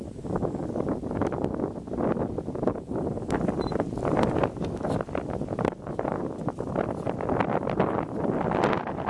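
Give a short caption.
Wind buffeting the camera microphone.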